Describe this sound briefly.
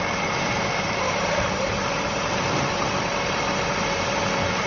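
Motor-driven wood lathe running while a hand-held chisel cuts a spinning wooden spindle.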